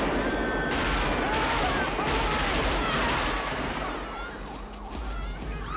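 Sustained automatic rifle fire, dense and echoing, in a film gunfight. About four seconds in it thins out, and rising and falling siren-like wails take over.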